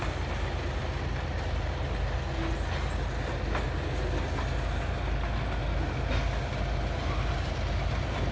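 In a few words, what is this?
freight train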